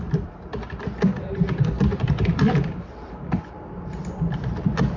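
Irregular light clicks and taps, some close together and some spaced apart.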